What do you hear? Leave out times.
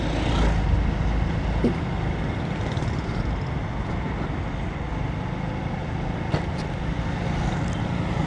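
Motorcycle riding through city traffic: a steady engine and road rumble with wind on the microphone.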